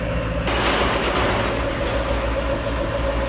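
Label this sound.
car engine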